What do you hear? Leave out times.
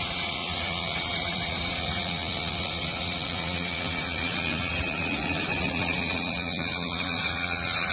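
Motor-driven tube screed running steadily as it is drawn across wet concrete: a continuous power-tool whine with several steady pitches that waver slightly as it works.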